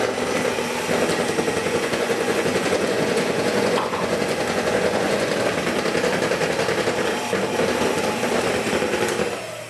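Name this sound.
hand mixer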